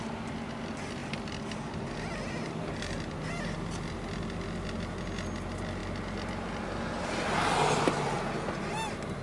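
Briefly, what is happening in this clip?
A car driving, heard from inside the cabin: a steady low engine hum under tyre and road noise.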